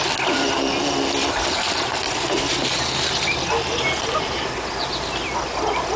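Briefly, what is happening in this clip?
Birds chirping over a soft rustle of leafy plants as a red heeler puppy noses through them, with a faint steady low hum underneath.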